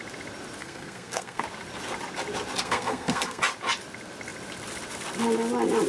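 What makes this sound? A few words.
plastic mesh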